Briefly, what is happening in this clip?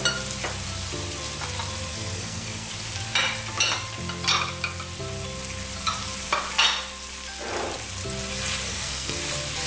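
Corned beef, onion and green chilli sizzling in a frying pan as they are stir-fried, with several short clinks and scrapes scattered through it.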